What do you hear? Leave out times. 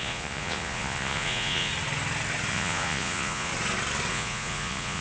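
Steady engine-like drone, a low hum under an even hiss.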